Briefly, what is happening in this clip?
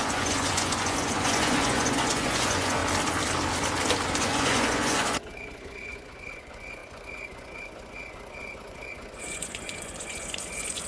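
Small electric motor and gears of a toy cement mixer running with a steady whir, in several stretches broken by quieter gaps.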